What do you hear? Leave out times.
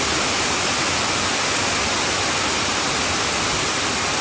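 Heavy rain falling on a tin roof, a steady dense hiss.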